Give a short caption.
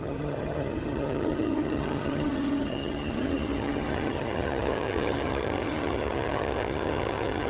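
TEP70 diesel locomotive hauling a passenger train under power: a strong low engine drone as it approaches.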